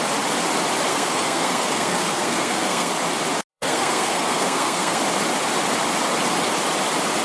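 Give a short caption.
Chitrakote Falls in flood, muddy water plunging over a wide rock ledge: a steady, dense rush of falling water.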